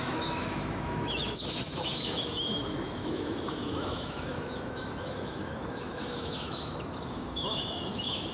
Contención Island Day 72 outer east - Walking to the sounds of Contención Island Day 72 Wednesday March 17th
The Drive High Street Moorfield Little Moor Jesmond Dene Road Osborne Road Mitchell Avenue North Jesmond Avenue Newbrough Crescent Osborne Road Reid Park Road
By a 12th century chapel
a place of pilgrimage
in St Mary’s name
A dell below me is overgrown
untended
and a riot of birds
Against the bright sunlight
I see mainly shapes
flying in and out
Two bursts of a woodpecker’s drum
counterpoint
to the bin wagon’s slow thumping approach
England, United Kingdom, 17 March